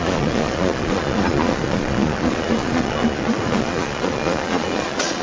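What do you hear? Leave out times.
Narrow-gauge steam train running along the line, heard from on board: a steady rumble with quick clicking of the wheels over the rail.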